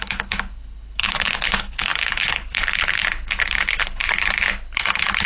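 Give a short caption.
Typing on an Ajazz AK820 Pro mechanical keyboard with stock Ajazz Gift linear switches and OEM-profile PBT keycaps, fully foamed.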